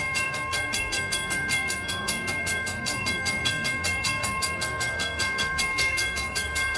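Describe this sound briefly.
Mechanical railroad crossing bell ringing with rapid, evenly spaced strokes, the warning that a train is approaching the crossing.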